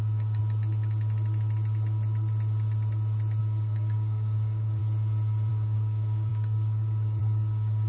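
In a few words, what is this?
electrical hum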